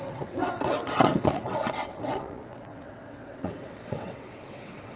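Handling noises at a workbench: rubbing and clattering as the drilled board is moved, then two light knocks. The drill press is not running.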